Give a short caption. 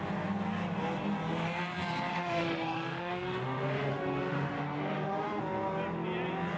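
Several hot rod race cars' engines running hard around a shale oval, their pitch rising and falling as they lap.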